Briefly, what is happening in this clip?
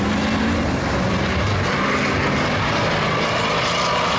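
Engines of autocross racing trucks running and revving.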